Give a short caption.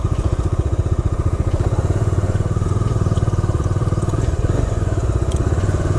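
Bajaj Dominar 250 single-cylinder motorcycle engine running steadily at low riding speed, its exhaust beat pulsing evenly.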